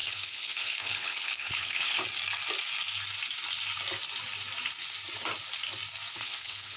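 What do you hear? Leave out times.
Sliced onions and whole spices sizzling in hot oil in a steel kadai, a steady frying hiss. A metal spatula scrapes and clicks against the pan now and then as they are stirred.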